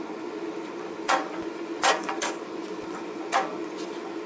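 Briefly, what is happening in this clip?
Galvanized sheet-metal brackets being handled and fitted on a steel workbench: scattered metallic clinks and knocks, with several short bursts of noise.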